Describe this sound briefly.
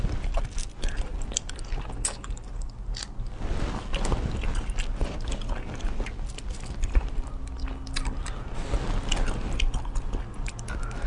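Close-miked eating of spicy stir-fried small snails: biting and chewing, with frequent short, sharp clicks as the snails are picked from the plate and the meat is pulled from the shells.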